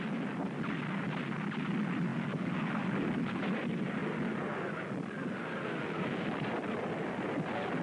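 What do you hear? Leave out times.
Machine-gun fire in rapid bursts.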